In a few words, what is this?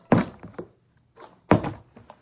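water bottle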